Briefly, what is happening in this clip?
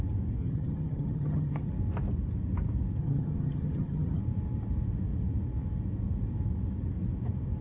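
Boeing 787-9 cabin noise at a window seat during landing: a steady low rumble of engines and airflow.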